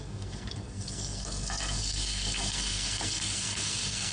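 Hot oil in a frying pan sizzling as chopped ginger, green chilli and curry leaves drop in. The hiss swells over the first two seconds, then holds steady with scattered small pops.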